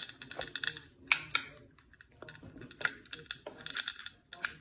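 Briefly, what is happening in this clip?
Metallic clicks and rattling from an HK P30 pistol's parts as it is handled and fitted back together in gloved hands. There are two bursts of rattling.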